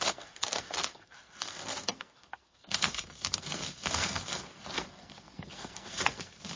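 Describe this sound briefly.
Crinkling and tearing noises from material being handled, in irregular bursts.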